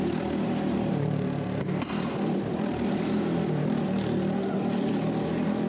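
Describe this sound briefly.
Motorcycle engine running steadily at high revs as the bike circles the wooden wall of a Wall of Death drum.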